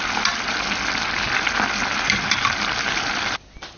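A pot of rice, carrots and broth simmering with a steady bubbling hiss while a wooden spoon stirs it, with a few sharp clicks. The sound cuts off suddenly near the end.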